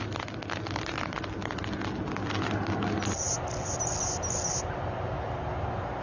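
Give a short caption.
Birds chirping: many short, sharp chirps in quick succession.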